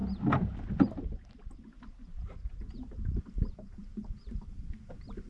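Wind rumbling on the microphone, with scattered small clicks and faint, repeated high chirps.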